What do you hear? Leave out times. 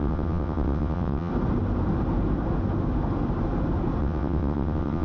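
Steady road noise inside a car cruising at highway speed: tyre and engine noise with a faint steady hum, unchanging throughout.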